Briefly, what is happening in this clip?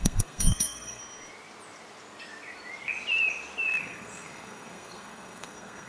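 Birds chirping and calling in short bursts.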